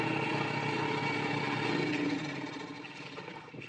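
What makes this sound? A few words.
engine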